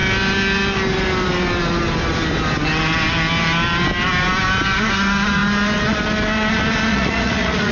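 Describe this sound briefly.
IAME KA100 two-stroke kart engine heard onboard at racing speed.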